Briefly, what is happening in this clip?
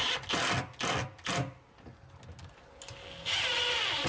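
Milwaukee M12 Fuel cordless driver driving coarse stainless square-drive screws into composite cabinet face frames.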